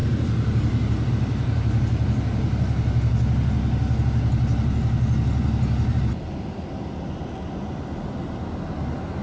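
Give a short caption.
Steady low rumble of an Intercape coach's engine and road noise heard from inside the cabin.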